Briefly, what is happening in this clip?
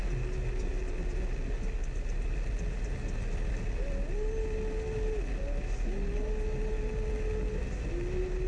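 Cabin noise of a Suzuki S-Presso driving in heavy rain: a steady low rumble from its small three-cylinder engine and tyres on the wet road, under an even hiss of rain on the car.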